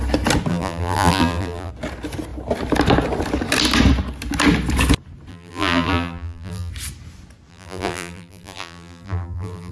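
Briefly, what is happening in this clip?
A cardboard box and its packaging being opened and handled: irregular rustling, scraping and clicking of cardboard and plastic, with dull knocks as parts are moved and set down.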